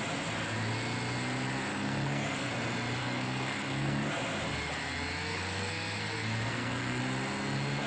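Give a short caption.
Gas chainsaw running near full throttle as it cuts through a pine trunk, its pitch wavering as the chain bites into the wood.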